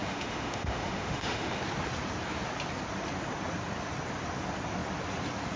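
Steady rushing outdoor noise with no pitch to it, with a soft thump just under a second in and one sharp snap about one and a half seconds in.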